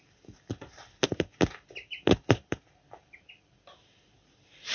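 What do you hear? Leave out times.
Ducklings pecking cornmeal off newspaper.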